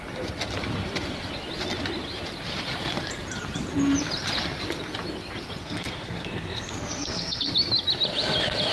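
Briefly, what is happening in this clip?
A bird sings a high, quick descending trill.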